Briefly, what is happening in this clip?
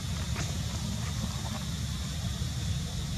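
Steady low outdoor rumble.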